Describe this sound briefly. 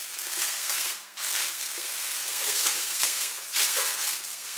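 Thin clear plastic bag crinkling and rustling in irregular bursts as it is pulled and worked off a padded fabric carry case, with a few light knocks.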